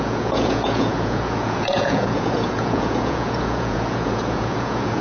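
A few short knocks and clicks, the loudest about two seconds in, over a steady low hum.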